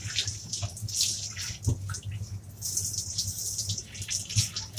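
Water spraying from a handheld shower head onto a dog's coat, the spray hissing and splashing unevenly as it moves over the fur.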